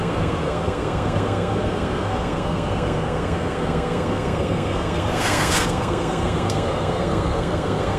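Steady whirring background noise with a low electrical hum, and a brief hiss about five and a half seconds in.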